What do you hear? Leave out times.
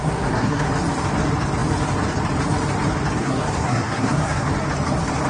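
1990 Heidelberg GTO sheetfed offset printing press running with a steady mechanical din.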